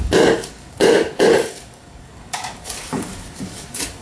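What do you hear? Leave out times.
Plastic film over a glass jar crinkling and rustling as a rubber band is stretched on around the jar's neck.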